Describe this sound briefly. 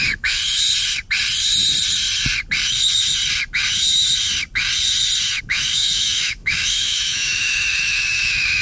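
Hand-blown fox whistle being sounded to call a fox in.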